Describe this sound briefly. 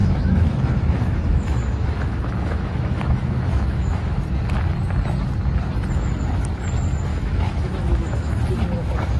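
Footsteps walking on a gravel-and-dirt park path, many small irregular steps, with the voices of passers-by and a low rumble underneath.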